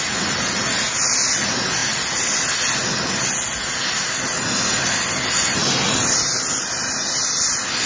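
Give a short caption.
Gas brazing torch flame hissing steadily while a joint on an iron drill spindle is brazed with bronze filler rod.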